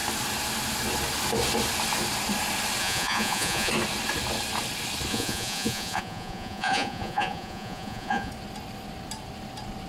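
Sauce boiling and sizzling in a saucepan as a cube of butter melts into it, with a few light clinks. The sizzling cuts off suddenly about two-thirds of the way through, and a few sharp clinks of the pan follow.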